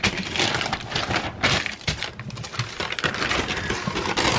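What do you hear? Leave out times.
Rustling with many light clicks and knocks scattered throughout: hands handling things in a kitchen.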